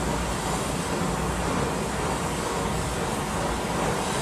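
Oxy-fuel torch flame hissing steadily as it heats the steel clip on a leaf spring's end.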